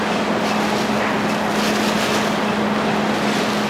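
A steady hum with one constant low tone over an even noise, unchanging throughout.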